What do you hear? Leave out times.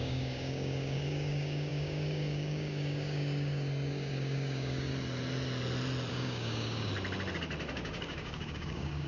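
Diesel pro stock pulling tractor engine under full load dragging a weight-transfer sled.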